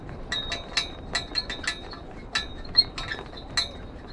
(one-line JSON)
{"title": "Castle Flag, R. do Castelo, Marvão, Portugal - Castle Flag", "date": "2019-06-15 15:48:00", "description": "Castle flag on the wind", "latitude": "39.40", "longitude": "-7.38", "altitude": "850", "timezone": "Europe/Lisbon"}